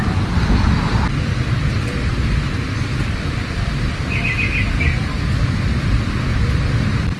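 A steady low rumble, with a bird giving a quick run of about five high chirps about halfway through.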